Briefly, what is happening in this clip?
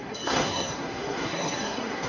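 Taipei Metro C381 subway car's sliding passenger doors opening at a station stop: steady cabin noise.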